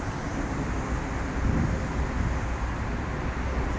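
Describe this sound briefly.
An electric commuter train running away into the distance, its rumble fading, under steady wind buffeting the microphone.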